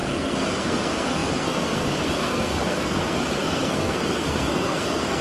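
Steady rush of water pouring over a river weir, an even, unbroken noise.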